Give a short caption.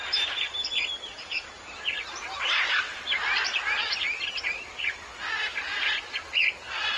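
Many birds chirping and calling in a busy chorus of short, high notes.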